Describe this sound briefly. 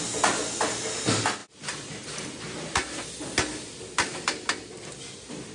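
Irregular hammering and clanking of metal being worked by hand, many sharp strikes over a steady workshop din. The sound cuts out briefly a few times.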